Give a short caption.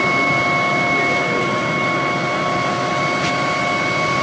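Hydraulic pump of a truck-mounted folding platform whining steadily as the chequer-plate deck is raised upright.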